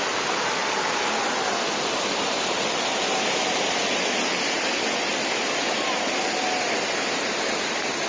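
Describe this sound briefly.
Steady rush of a rocky mountain stream and small waterfall cascading over granite slabs into a pool, slowly growing louder.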